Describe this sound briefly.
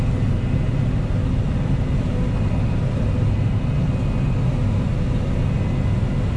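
John Deere combine harvester running steadily while harvesting wheat.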